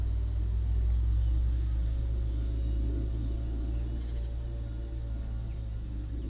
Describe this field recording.
In between trees and bushes near to a field. The sound of several birds and the tree leaves in the mild late summer wind. A bee flying close to the microphones and from the distance the sound of cars and other motor engines at work. Walsdorf, Vögel, Bienen und Motoren, Zwischen Bäumen und Büschen neben einem Feld. Das Geräusch von mehreren Vögeln und der Baumblätter im milden Spätsommerwind. Eine Biene fliegt nahe an der Mikrophon heran und aus der Ferne das Geräusch von Autos und anderen Motoren bei der Arbeit. Walsdorf, abeilles et moteurs, Entre des arbres et des buissons, à proximité d’un champ. Le bruit de plusieurs oiseaux et des feuilles des arbres balancées par le doux vent de la fin de l’été. Une abeille volant près du microphone et, dans le lointain, le bruit de voitures et d’autres moteurs en action.